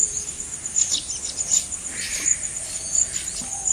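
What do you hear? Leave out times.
Steady high chirring of insects.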